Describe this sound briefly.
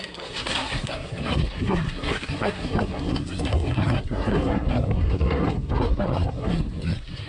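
Husky moving about with an action camera strapped to her back: a quick, continuous run of footfall knocks and harness jostling right on the microphone, over a low rumble.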